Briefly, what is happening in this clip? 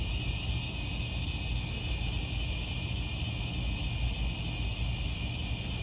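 Steady, high-pitched insect chorus chirring without a break, with a faint low rumble underneath.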